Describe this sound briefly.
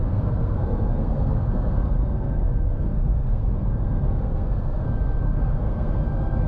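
Steady engine drone and road noise heard inside the cab of a Peterbilt 389 tractor-trailer at highway speed. A thin high whine sits over it through the first two-thirds, and the sound shifts at about that point.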